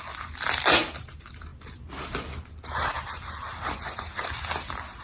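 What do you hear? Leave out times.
Wrapping on a small packed item being torn and crinkled open by hand, in scattered crackles.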